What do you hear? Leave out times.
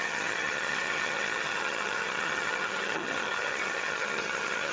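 Steam locomotive hissing steadily as it lets off steam, with a few thin high tones in the hiss and no chuffing beat.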